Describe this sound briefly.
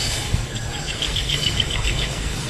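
Farmyard sounds: chickens clucking on and off and small birds chirping over and over, over a steady low rumble.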